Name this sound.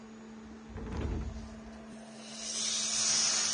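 air blow gun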